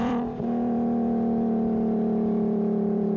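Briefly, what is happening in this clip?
Volkswagen Golf R32's 3.2-litre VR6 engine through an F-Town Aggressor aftermarket exhaust, heard close at the tailpipe.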